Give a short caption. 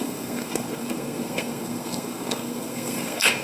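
A person chewing mouthfuls of steak, faint.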